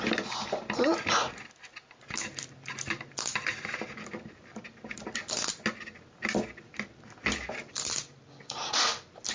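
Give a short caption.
Short clicks, knocks and rustles of a plastic vacuum cleaner housing and its wiring being handled on a table.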